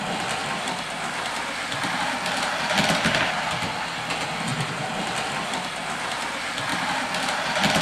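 00 gauge model motor luggage van running on the layout's track: a steady whirr of motor and wheels on rail, with louder rattling passes about two and a half and seven and a half seconds in.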